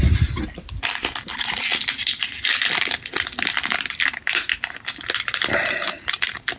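Foil Pokémon trading card booster pack being torn open and crinkled in the hands: dense crackling and ripping that starts about a second in.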